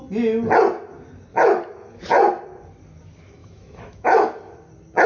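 Labrador retriever barking, five short loud barks, about a second apart with a pause of nearly two seconds before the last two.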